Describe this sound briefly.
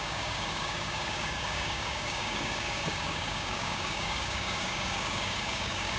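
An engine idling steadily.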